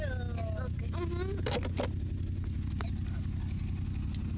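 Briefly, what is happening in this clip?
Steady low rumble of a car in motion, heard from inside the cabin, with high-pitched children's voices talking at intervals over it.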